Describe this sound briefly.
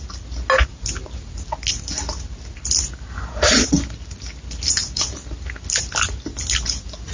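Close-miked chewing of soft chicken meatballs and chicken feet in chili sauce: irregular wet mouth clicks and smacks, with a couple of louder, fuller bursts along the way.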